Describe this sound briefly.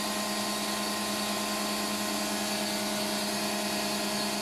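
Hydraulic test stand running a variable-displacement hydraulic piston pump.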